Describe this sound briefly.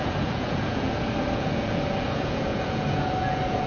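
Kintetsu 9030 series electric train running, heard inside the passenger car: a steady low rumble.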